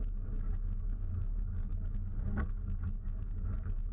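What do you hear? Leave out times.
Engine and drivetrain of a doorless, open-top 4x4 running steadily as it drives over a rough, rocky dirt trail: a continuous low rumble with a few sharp knocks from the rough ground.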